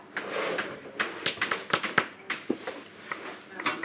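Indistinct low talk in a small room, with scattered short clicks and knocks of things being handled.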